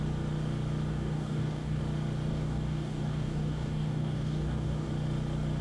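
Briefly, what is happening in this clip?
Large portable generator engine, a 14,500-watt Westinghouse, running steadily at a constant pitch with an even hum.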